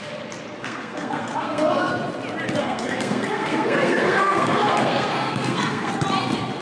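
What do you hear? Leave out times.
A basketball bouncing on a hard gym floor amid shouting from players and spectators, echoing in the hall.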